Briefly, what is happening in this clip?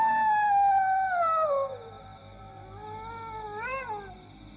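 A dog howling.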